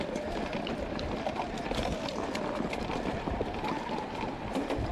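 Electric mountain bike riding down a rough trail: tyre noise on dirt and stones with frequent sharp knocks and rattles, the loudest near the end, over a steady whine that wavers slightly in pitch.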